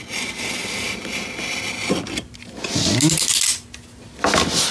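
A handheld cutter blade drawn along the seal of a cardboard box, a faint steady scraping, followed about three seconds in by loud crackling as the cardboard and tape are pulled open, and one more sharp crackle near the end.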